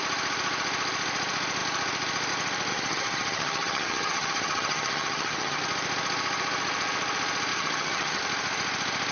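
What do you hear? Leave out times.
Wood-Mizer LT15 bandsaw mill's band blade cutting through a white oak log, its petrol engine running under load.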